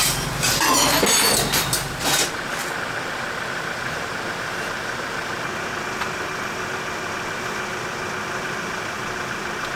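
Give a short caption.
Dishes and spoons clattering.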